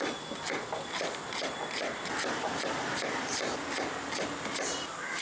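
Kitchen knife chopping pineapple into small chunks on a wooden cutting board, the blade striking the board in a steady rhythm of about three cuts a second.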